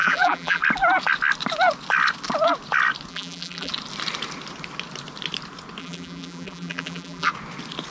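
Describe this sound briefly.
Mixed-breed Indian runner ducks quacking.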